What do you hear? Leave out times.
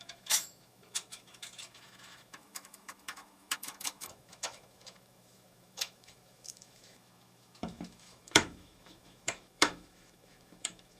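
Close-up clicks, taps and light metallic rattles of hands assembling a PC: thin perforated metal slot covers handled and cable connectors pushed into a modular power supply.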